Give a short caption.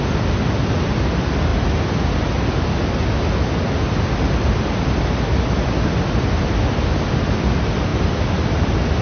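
Steady pink noise: an even, unbroken hiss weighted toward the low end.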